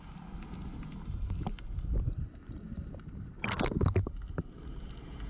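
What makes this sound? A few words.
water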